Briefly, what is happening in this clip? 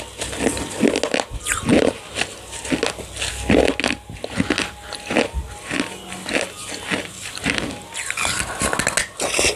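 Close-up crunching and chewing of roasted clay: bites break off pieces of a small clay pot (gullak) coated in wet clay slip.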